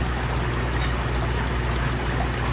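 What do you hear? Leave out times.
Steady trickle of water running into a koi pond over a low hum.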